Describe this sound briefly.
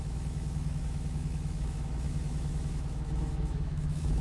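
A few clicks.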